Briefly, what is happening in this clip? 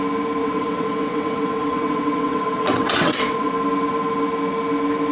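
Steady machine hum of several fixed tones.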